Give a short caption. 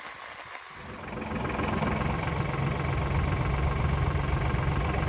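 A few quick hatchet chops on a branch.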